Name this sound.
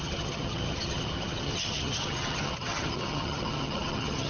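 ambient noise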